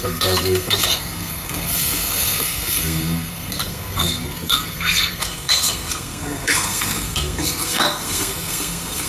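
Steel spoon scraping and clinking against a stainless steel pot as boiled vegetables are tipped into a hot pan of oily masala, which sizzles, then stirring in the pan with repeated metal clinks.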